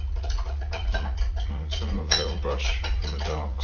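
Small clinks and scrapes of oil-painting tools against glass as the painter works at his palette, with one sharper click a little past halfway.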